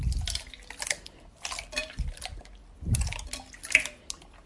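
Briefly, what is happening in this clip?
Hands squishing and pressing a large bowl of clear, glossy slime: a steady run of irregular wet clicks and crackles.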